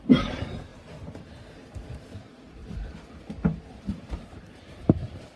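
A loud, brief rustle just after the start, then a few scattered sharp knocks: camera handling noise as it is moved and bumped about in the cramped space under a sailboat's cockpit.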